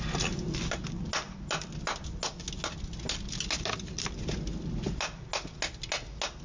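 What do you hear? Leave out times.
Steel bricklaying trowel tapping and clinking on engineering bricks as they are bedded down into mortar, in quick runs of sharp taps.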